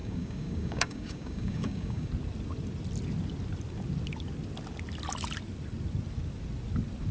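Low, steady outdoor rumble with small water sounds, broken by a sharp click about half a second in and another near the end. A short splash around the middle fits a pole-fishing float and baited hook being recast into the lake.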